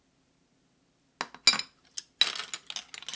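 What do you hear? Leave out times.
Tableware being handled.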